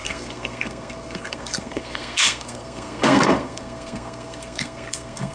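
Eating ramen with chopsticks: two short slurps, the second louder and longer, and a few small clicks of chopsticks against the bowl, over a faint steady hum.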